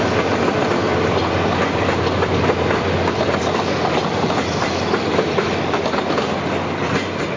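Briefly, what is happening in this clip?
A BDZ class 77 narrow-gauge diesel locomotive pulls away and passes close by, its engine running under load with a steady low drone that grows louder.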